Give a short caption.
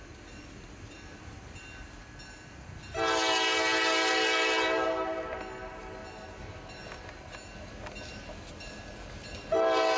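Diesel locomotive air horn sounding the grade-crossing signal: two long blasts, a short one and a long one, each a multi-note chord. A crossing bell rings through the later part.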